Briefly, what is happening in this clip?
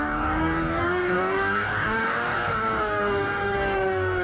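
Suzuki GSX-R600 sportbike's inline-four engine at racing revs.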